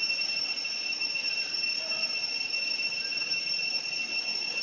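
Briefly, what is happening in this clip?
Cicadas droning: a steady, high-pitched buzzing whine.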